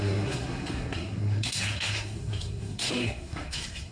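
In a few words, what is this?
fishing rod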